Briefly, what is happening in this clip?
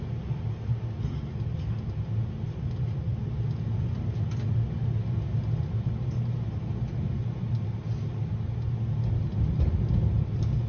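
71-932 'Nevsky' tram running along the track, heard from inside the car.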